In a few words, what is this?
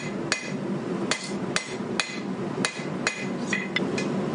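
hammer on anvil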